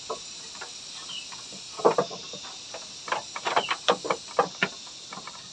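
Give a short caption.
Steady high-pitched chorus of insects.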